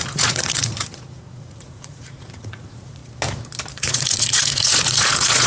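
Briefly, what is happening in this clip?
Foil wrappers of Topps Chrome baseball card packs being torn open and crinkled, in two bouts.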